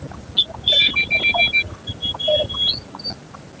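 High-pitched vehicle horn beeping in quick pulses, then held in one steady blast, with crowd voices underneath.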